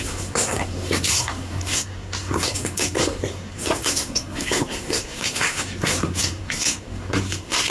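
Gift-wrapping paper rustling and crinkling as a wrapped present is handled, an uneven run of light crackles with a louder rustle near the end.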